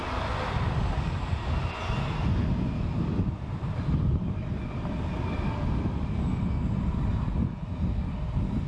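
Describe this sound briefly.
Electric freight train of container wagons passing on a curve.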